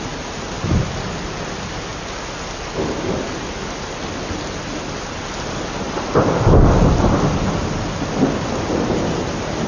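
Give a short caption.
Steady rain with thunder rolling in and fading several times.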